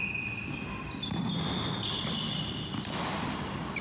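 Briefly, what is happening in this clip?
Badminton rally.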